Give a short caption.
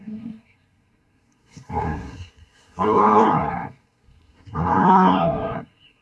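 A calf bawling with its head trapped in a hole in a tree trunk: a short, faint call early on.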